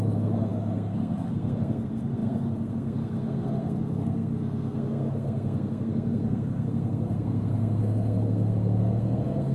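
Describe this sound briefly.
Mercedes-Benz Citaro C2 city bus engine and drivetrain running at highway speed, heard from inside the bus cabin.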